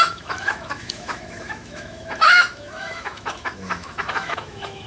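Chickens clucking, with two loud squawks: one at the start and one about two and a half seconds in.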